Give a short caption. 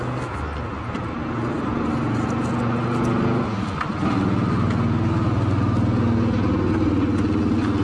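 A motor vehicle engine running steadily nearby.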